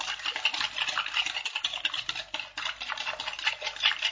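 Eggs and sugar being beaten by hand in a glass bowl, the utensil clicking rapidly and evenly against the glass as it works the mixture together.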